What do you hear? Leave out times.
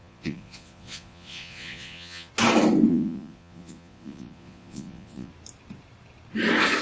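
Small magnetic balls clicking sharply together one at a time as they are snapped into place.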